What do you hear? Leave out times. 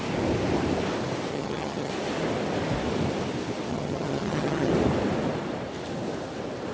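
Ocean surf.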